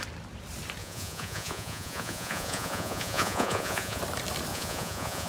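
Push broadcast spreader rolling over soil and flinging grass seed: a dense scatter of small ticks and patters over a hiss that builds after about a second.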